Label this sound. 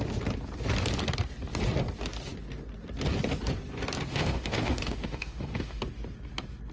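newspaper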